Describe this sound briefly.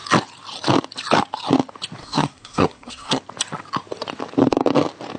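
Hard ice being bitten and crunched in the mouth at close range.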